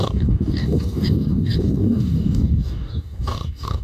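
Pigs grunting low and almost continuously while grazing with their snouts in the grass.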